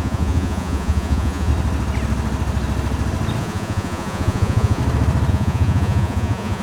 Tallinn, Oismae - motor pump
tallinn, oismae, man has trouble to activate a pump in order to empty a chemical toilet
Tallinn, Estonia